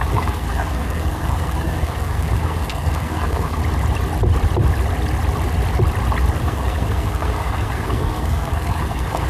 Electric boat ripples, Horsey Broad, Great Yarmouth, UK - Electric boat rippling through water channel in reeds
A beautiful March day on a slow moving small electric boat hired for 2 hours to enjoy the broads and channels in this peaceful landscape. Several Marsh Harriers were gliding overhead, sometimes displaying to each other. The electric motor sound is audible but compared to diesel thankfully quiet.